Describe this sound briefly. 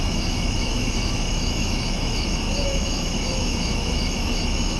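Crickets and other night insects chirping steadily in a continuous chorus, over a low background hum.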